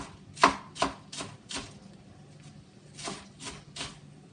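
Knife chopping lettuce on a cutting board: a quick run of about five sharp chops, then a short pause and three more.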